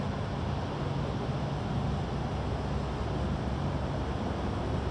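Steady low engine rumble under a rushing, wind-like noise that does not change, as of a ship running across open harbour water.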